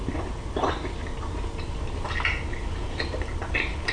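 Someone biting into and chewing a smoked baby back rib: scattered short wet smacks and clicks.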